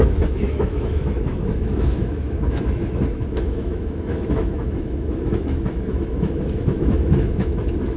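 Steady rumble of a moving Trans-Siberian passenger train heard from inside a third-class sleeper carriage, with scattered light clicks of the wheels over the rails.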